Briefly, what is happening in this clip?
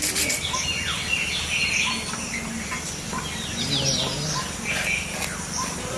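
Birds chirping and insects buzzing outdoors, fairly quiet.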